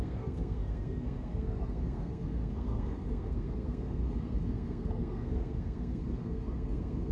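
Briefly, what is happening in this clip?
Airbus A320neo cabin noise while taxiing: the engines running at low taxi power, a steady, even rumble heard from inside the cabin.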